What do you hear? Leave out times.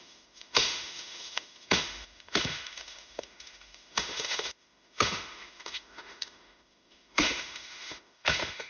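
Hatchet chopping a dead branch into lengths.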